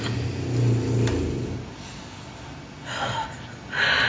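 A woman's quiet, muffled laughter behind her hand, then a short gasping breath about three seconds in.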